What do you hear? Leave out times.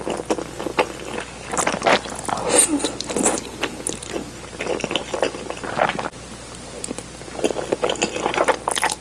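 Close-miked chewing and eating of tomato cream spaghetti.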